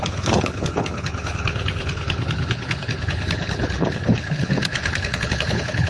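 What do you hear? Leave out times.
A fishing boat's engine running with a rapid, even knocking beat, with a few sharper knocks in between.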